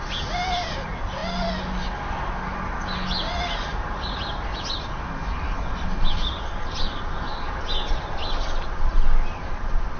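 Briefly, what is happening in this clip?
Small garden songbirds calling around a seed feeder: many short, high chirps and tweets scattered throughout.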